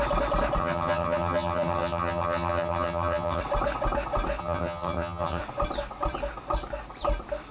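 Vintage single-cylinder stationary petrol engine running down after being shut off: its regular beats slow down and fade over several seconds and stop near the end as the flywheels coast to a halt.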